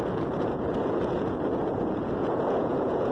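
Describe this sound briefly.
Steady loud rush of wind and road noise on the microphone out the side of a moving car.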